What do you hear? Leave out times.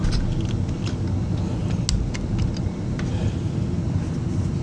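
Scattered clicks and taps of plastic hose fittings and a water valve being worked into place by hand, over a steady low rumble.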